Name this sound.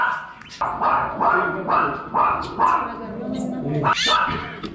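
dog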